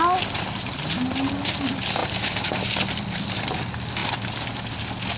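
Insects trilling steadily on one high pitch, with a short break near the end.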